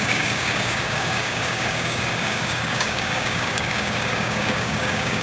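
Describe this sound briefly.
HO-scale model freight train running on the layout: a steady rolling hiss and crackle of small metal wheels on rail, with a low motor hum and a few sharp clicks.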